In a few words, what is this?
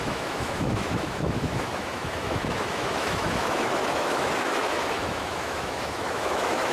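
ocean waves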